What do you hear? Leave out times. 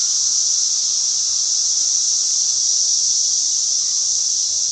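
A steady high-pitched hiss.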